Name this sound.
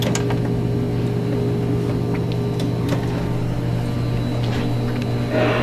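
electrical hum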